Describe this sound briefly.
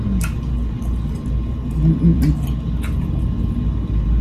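A person chewing food, with scattered small wet clicks and smacks of the mouth over a steady low hum.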